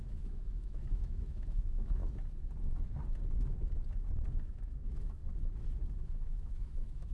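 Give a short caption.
Low, uneven rumble of a car driving slowly over a rough, unpaved lane, heard from inside the cabin.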